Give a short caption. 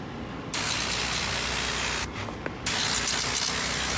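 Pressure washer jet hissing as it sprays the tracks of a 1:14-scale RC excavator, with the washer's motor humming underneath. Spray and hum stop briefly several times as the trigger is let go.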